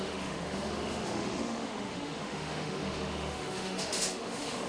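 Interior of a 2010 Nova Bus LFS city bus: steady drone of the bus running, with a strong low hum that drops away about three and a half seconds in, followed by a couple of brief rattles.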